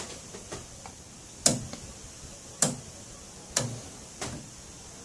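Sharp mechanical clicks from a linear lab power supply, five or six of them, irregular and roughly one a second, the strongest around the middle.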